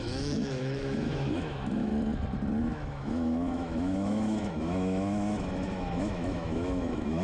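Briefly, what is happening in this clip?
Dirt bike engine heard from on board, revving up and dropping back again and again in quick sweeps as the rider works the throttle through the track's turns and jumps.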